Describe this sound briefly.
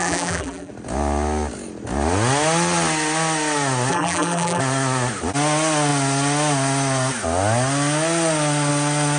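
Jonsered Super 920 two-stroke chainsaw running at full throttle through a felling back cut in a large trunk. Its pitch sags under load and recovers again and again.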